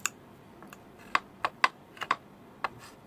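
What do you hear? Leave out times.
Two metal forks clicking and scraping against a plate while shredding cooked meat: irregular clusters of sharp clicks with pauses between them.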